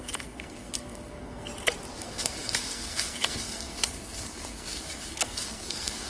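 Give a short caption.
A knife shaving wood from a stick to carve a pointed end: short, irregular scraping strokes of the blade through the wood.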